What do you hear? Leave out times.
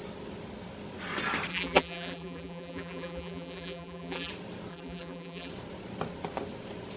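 A hand rubbing and spreading flour across a bamboo cutting board, a dry scraping sound in spells.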